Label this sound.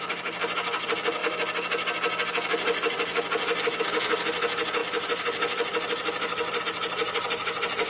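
scroll saw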